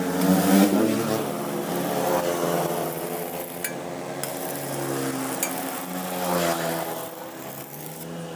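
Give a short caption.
Motor vehicle engines, rising and falling in pitch several times as they rev and pass.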